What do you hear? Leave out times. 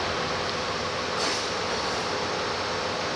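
Steady, loud machinery noise with a faint hum running under it, broken by a few short light clicks and knocks.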